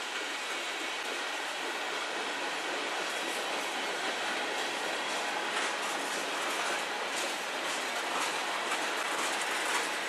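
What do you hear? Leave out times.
Cars of a CN freight train rolling past.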